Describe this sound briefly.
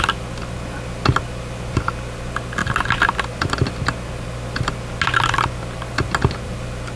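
Typing on a Skyloong GK61 Pro mechanical keyboard: uneven runs of quick keystroke clicks with short pauses between them.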